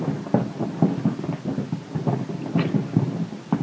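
A puppy scrabbling and spinning on a sofa as she chases her own tail: irregular scuffs, thumps and scratches of paws and body against the cushions.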